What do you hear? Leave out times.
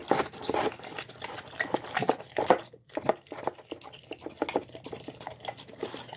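A dog eating soft mashed food from a bowl: wet smacking and licking with quick, irregular chewing.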